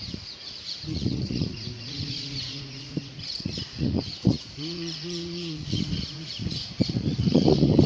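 A dense chorus of small birds chirping continuously, many short quick calls overlapping. Twice a low, steady pitched tone is held for about a second and a half under the birds, and near the end a louder rush of noise comes in.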